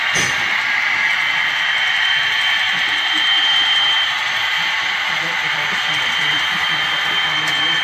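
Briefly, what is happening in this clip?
HO-scale model train, Union Pacific DDA40X diesels hauling a long string of hopper cars, running steadily around a layout helix: a continuous whir of metal wheels on rail and small motors, with indistinct voices in the background.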